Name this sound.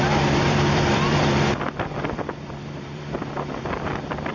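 motorboat engine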